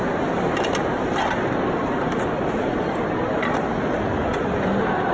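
Paper business cards and a clear plastic box being handled and tipped into a tray, making a few light clicks and rattles. These sit over the steady background noise of a large exhibition hall.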